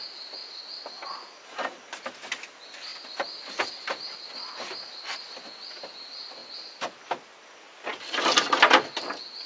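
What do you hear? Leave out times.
Bamboo poles knocking and clattering as slats are handled and fitted into a bamboo wall, with several sharp clusters of knocks.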